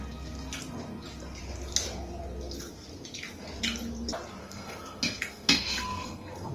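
Eating sounds: fingers mixing rice on steel plates, with a handful of scattered soft clicks and clinks of hands and a spoon against the metal plates.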